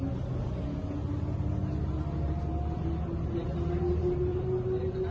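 Mercedes-Benz O405N2 city bus under way with its ZF Ecomat 5HP automatic gearbox, heard from inside the passenger cabin: a steady low engine rumble, with a drivetrain whine that rises slowly in pitch as the bus gains speed.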